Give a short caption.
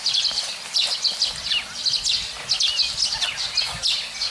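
Small birds chirping.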